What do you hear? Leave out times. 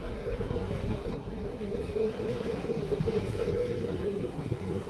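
NS double-deck electric train running close past along the platform.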